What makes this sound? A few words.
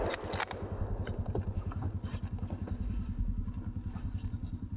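rifle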